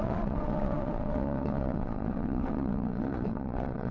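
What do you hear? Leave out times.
200cc scooter's engine running as it rides along a dirt path, under a heavy, steady low rumble.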